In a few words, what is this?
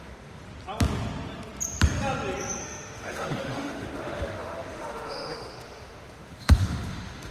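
basketball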